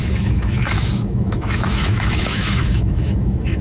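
Pages of a paperback guidebook being turned and handled: soft paper rustles and a few light ticks over a low, steady room hum.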